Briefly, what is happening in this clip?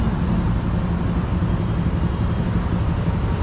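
Busy city road traffic: car and motorcycle engines running past in a steady hum, with a vehicle horn tooting.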